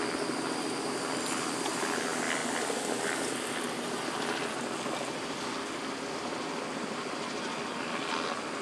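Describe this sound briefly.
Helicopter overhead: a steady drone of rotor and engine with a thin high whine.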